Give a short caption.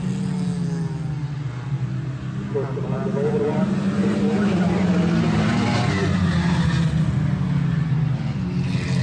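A pack of Lightning Rods oval-racing saloon cars racing round the track, their engines running hard with a wavering pitch that rises and falls as the drivers work the throttle.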